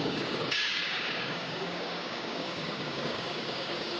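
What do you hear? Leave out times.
Welding arc of an automatic longitudinal seam welder running steadily along a tank seam, a continuous hissing noise at an even level.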